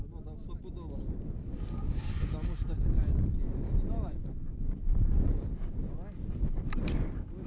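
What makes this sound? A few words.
wind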